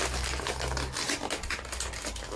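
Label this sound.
plastic packet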